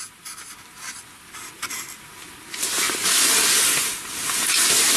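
Scratchy rustling and rubbing of clothing and a hand, starting about halfway in and growing louder near the end, as an angler's sleeve moves and he picks up a small ice-fishing rod.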